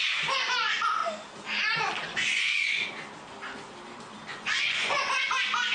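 A baby laughing hysterically in repeated fits of belly laughter, with a quieter pause of about a second and a half in the middle.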